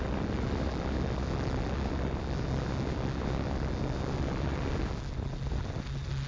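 Yuneec Typhoon G quadcopter's motors and propellers humming steadily in flight, heard from on board, with rushing wind noise on the microphone that eases a little about four and a half seconds in.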